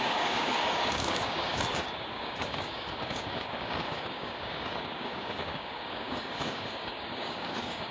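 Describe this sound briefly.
Kota–Patna Express passenger train passing at speed close by.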